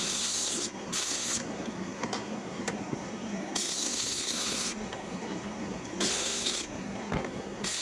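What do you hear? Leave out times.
Arc welding steel bat-wing brackets onto a tube front axle.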